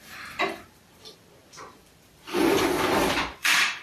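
A noisy scrape lasting about a second, followed at once by a sharp knock, the loudest sound; a short, fainter rustle comes earlier.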